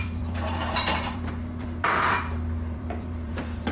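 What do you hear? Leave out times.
Metal dishes and cutlery clinking and clattering as they are lifted from a dish drying rack and put away.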